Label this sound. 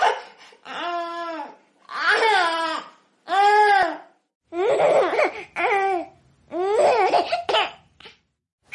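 baby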